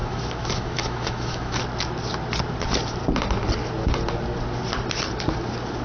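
A deck of oracle cards being shuffled by hand: a steady patter of soft card flicks, with a few sharper snaps in the middle and toward the end.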